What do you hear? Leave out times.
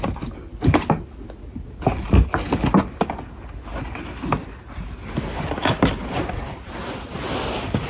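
A cat pawing and scrabbling at a thin cardboard tissue box and a fluffy teaser poked through its holes. Scratchy rustling of paws on cardboard and cloth runs throughout.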